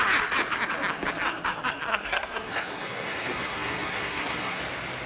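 A group of men laughing heartily for about three seconds, then steady noise of traffic passing on a road.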